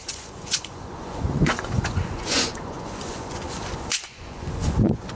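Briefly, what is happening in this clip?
Dry dead sticks being snapped.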